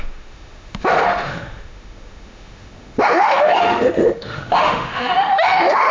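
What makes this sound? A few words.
dog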